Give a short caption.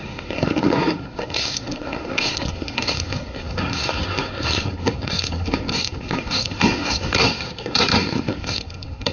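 Hand ratchet clicking as it is worked back and forth on a thread-locked Torx T50 bolt of a seat-belt pretensioner.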